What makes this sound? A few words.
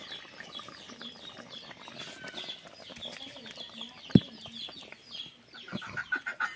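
boiling curry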